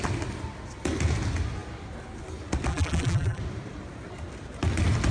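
Judoka being thrown onto tatami mats: several heavy thuds and slaps as bodies land in breakfalls, the loudest a little over half a second in, around two and a half seconds in and about four and a half seconds in.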